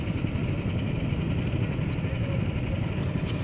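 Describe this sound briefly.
Go-kart engines running at idle, a steady low drone, with a few sharp knocks.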